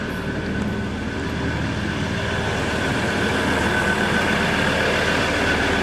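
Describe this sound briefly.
Ford Ranger's engine idling.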